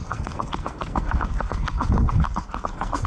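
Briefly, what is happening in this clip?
A mare's hooves striking a paved road in a fast, even gait, making a rapid, continuous clip-clop with no pauses.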